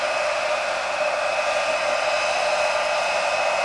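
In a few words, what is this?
noise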